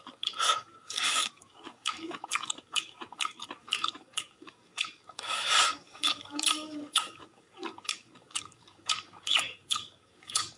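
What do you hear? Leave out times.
Close-up eating sounds from people eating chicken by hand: chewing and lip-smacking, with many short, irregular wet clicks and crunches.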